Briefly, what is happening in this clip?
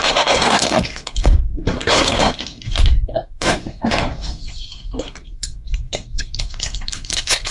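Panini Mosaic football card packs being torn open and their wrappers crinkled, with the cards clicking and sliding as they are handled. The tearing and rustling comes in three long spells.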